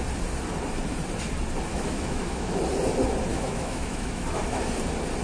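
Passenger train running at speed, heard from inside the carriage: a steady loud rush of wheels on rails with faint clicks from the track.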